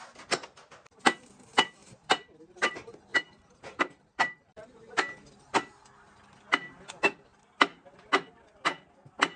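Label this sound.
hammer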